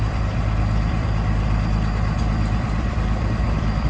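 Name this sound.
dump truck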